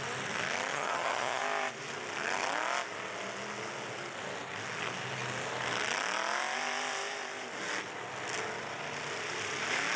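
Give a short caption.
Several full-size pickup truck engines revving hard, their pitch rising and falling over and over, with a few sudden crunching collisions mixed in.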